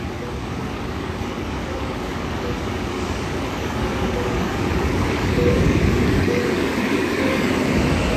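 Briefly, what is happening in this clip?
Amtrak Capitol Corridor bi-level passenger train pulling out alongside the platform.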